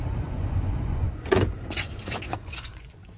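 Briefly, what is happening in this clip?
Minivan running, heard from inside the cabin as a steady low rumble.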